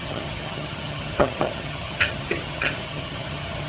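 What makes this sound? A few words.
bowl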